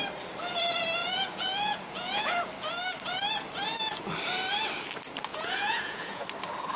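Juvenile Australian magpies begging for food: a quick, steady run of short, rising, nasal calls, about three a second, for about five seconds. Two sharp clicks follow near the end.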